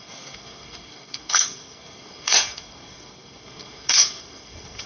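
Three rifle shots from the firing line, sharp cracks about a second, then a second and a half apart, the last two the loudest.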